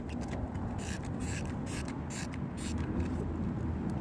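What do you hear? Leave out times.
Small hot glue gun being squeezed and pressed against a plastic dash panel: scattered clicks and short scrapes over a faint low hum.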